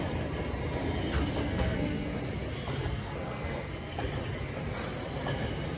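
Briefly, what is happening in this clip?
Freight train wagons rolling past at close range: a steady rumble and clatter of steel wheels on rail.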